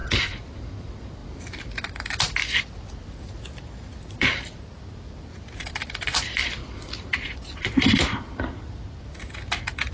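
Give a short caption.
Small craft scissors snipping a small piece of cardstock, a few separate quiet cuts spread out with pauses, along with light clicks and rustles of the paper being handled.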